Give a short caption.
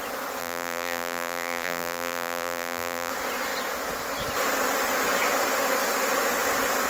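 Many honeybees flying around their hives: a steady buzzing hum that grows gradually louder, with a few faint chirps.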